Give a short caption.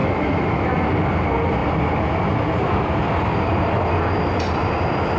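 MTR M-Train metro car running, heard from inside the carriage: a steady wheel-and-rail rumble.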